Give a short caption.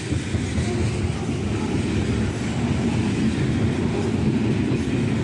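Freight cars of a mixed manifest train rolling past close by at speed: a loud, steady rumble of steel wheels on rail with clacks over the rail joints.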